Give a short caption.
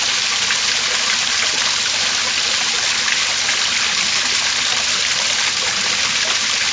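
Koi pond waterfall splashing steadily into the pond: an even, unbroken rush of falling water.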